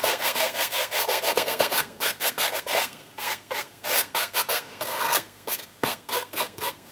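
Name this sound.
paintbrush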